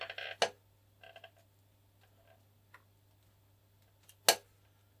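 Small handling sounds at a workbench: a few faint clicks and one sharp tap about four and a half seconds in, over a low steady hum.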